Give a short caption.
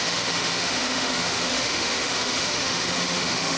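Kobelco SK200 excavator's diesel engine running steadily, its speed dipping briefly and recovering several times.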